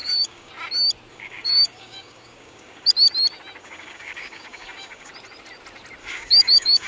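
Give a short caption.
A flock of greater flamingos calling.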